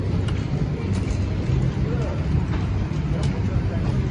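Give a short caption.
Wind on the phone's microphone, a steady low rumble, with faint indistinct voices of people in the background.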